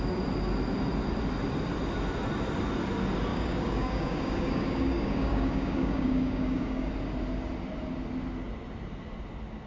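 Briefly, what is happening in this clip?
ScotRail electric multiple-unit train departing the station and passing close by. Its motors whine in steady high tones over the rumble of the wheels on the rails; the sound builds as the carriages go past.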